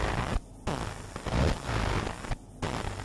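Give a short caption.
JPT 50 W fibre laser engraving a metal dog-tag blank, a harsh crackling buzz as the beam burns in deep hole marks.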